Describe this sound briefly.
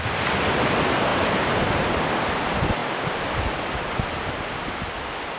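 Wind rushing over the microphone.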